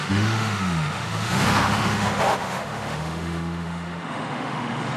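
Porsche 911 Cabriolet's air-cooled flat-six engine driving along a road. Its revs rise and fall in the first couple of seconds, then hold a steady note.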